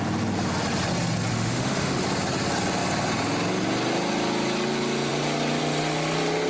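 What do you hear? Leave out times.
Lifted pickup truck engine revving hard as it drives through a mud bog.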